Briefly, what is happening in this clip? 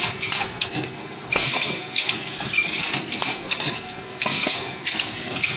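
Automatic coffee capsule production machine running: a steady motor hum under a rapid, irregular clatter of clicks and knocks from its pneumatic arms and capsule-handling stations, with recurring bursts of hiss.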